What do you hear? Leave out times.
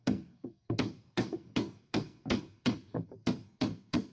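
Repeated hammer blows nailing the wooden side of a boat hull.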